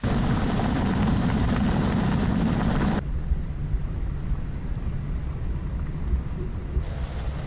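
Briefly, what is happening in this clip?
Spicy crab gravy in a large pot, stirred with a ladle in a few short splashes.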